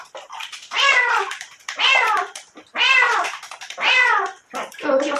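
Wet cat meowing loudly and repeatedly while being bathed in a basin, about one call a second, each call falling in pitch: the cat protesting the bath.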